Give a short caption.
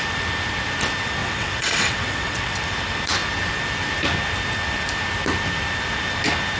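K'nex plastic rods and connectors clicking as they are handled and snapped together by hand: about a dozen short, sharp clicks at irregular intervals.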